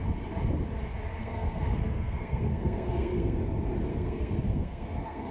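Electric multiple-unit passenger train running past along the platform: a steady rumble of wheels on rail with faint steady tones over it. It eases off a little near the end as the last carriages go by.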